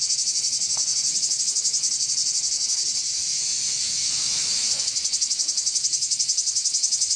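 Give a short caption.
A loud, steady, high-pitched insect chorus with a fast pulsing trill.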